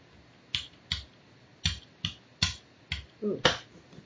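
A series of about seven sharp taps and clicks, roughly half a second apart, from art tools (a brayer and a squeeze bottle of acrylic paint) being handled against a gel printing plate and tabletop.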